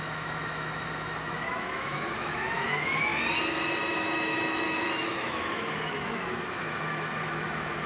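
Colchester 18-inch variable speed lathe's spindle drive running with a steady whine. The whine rises in pitch about one and a half seconds in as the spindle speed is turned up, holds for a couple of seconds, then falls back as the speed is turned down.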